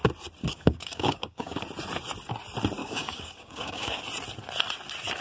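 Plastic cosmetic bottles, jars and packaging in a cardboard box being handled and shifted: irregular clicks and knocks with crinkling and rustling.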